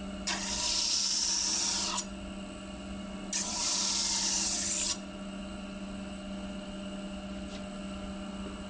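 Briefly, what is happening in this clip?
Electric disc grinder running steadily with a low hum.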